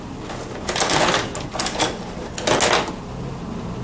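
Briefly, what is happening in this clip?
A loose pile of paintbrushes being rummaged through by hand, the handles clattering and clicking against each other and the tabletop.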